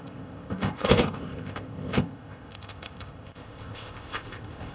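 Blue crab shells and claws clicking and knocking against a stainless-steel sink and metal bowl as the crabs are handled for cleaning: a string of sharp knocks and lighter clicks, the loudest right at the start and about a half and one and a half seconds in.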